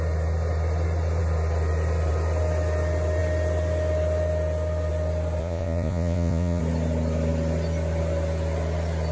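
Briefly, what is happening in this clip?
A large tractor's diesel engine running steadily under load while it pulls a strip-till unit and a precision seed drill sowing rapeseed.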